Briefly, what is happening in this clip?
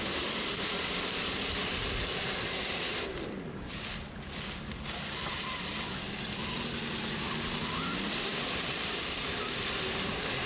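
Brushless electric motor and gear drivetrain of an Axial SCX10 III 1/10-scale RC rock crawler whining as it crawls, the pitch rising and falling with the throttle.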